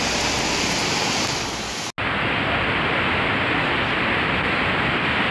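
Steady rush of a mountain stream tumbling over boulders. About two seconds in it cuts off sharply and a similar, slightly duller rushing noise takes over, breaking off abruptly just before the end.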